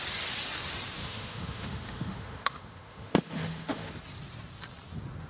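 Chiarappa Mini Thunder firecracker going off: a hissing preburner for about two seconds, then several sharp cracks, the loudest about three seconds in.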